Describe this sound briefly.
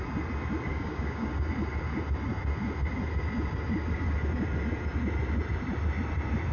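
Model train rolling along the track, heard from a camera car riding in the train: a steady clattering rattle of wheels over the rails with a low motor hum and frequent sharp clicks at rail joints.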